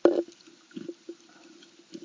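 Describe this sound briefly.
Muffled underwater gurgling and sloshing picked up by a camera submerged in the sea, coming in irregular soft bursts with a few sharp clicks.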